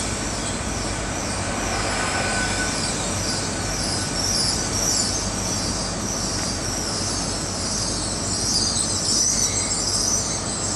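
Great Western Railway Class 800 train pulling out of the station, a steady rolling rumble with a wavering high-pitched wheel squeal that grows stronger in the second half.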